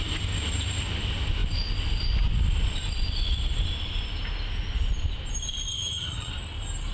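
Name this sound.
train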